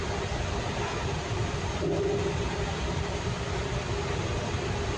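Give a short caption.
Steady low rumble of a roll-on/roll-off ferry under way, heard from its enclosed vehicle deck.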